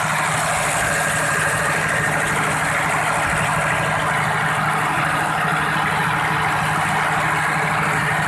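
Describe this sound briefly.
Nissan turbo-diesel engine of a 125 kVA generator set running steadily at constant speed, a level machine drone with a steady low hum.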